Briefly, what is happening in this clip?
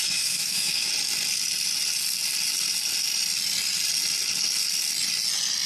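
Micro oxy-gas torch flame hissing steadily as it heats a brazed joint on a refrigerator's filter-drier.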